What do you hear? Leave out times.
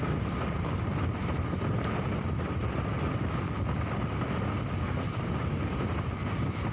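Passenger train running at speed, heard from the side of a moving coach: a steady low rumble of wheels on rails, with a thin steady whine running through it.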